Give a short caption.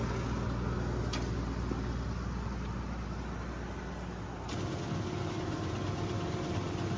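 Laverda 3350 AL combine harvester running, a steady engine hum with its machinery turning.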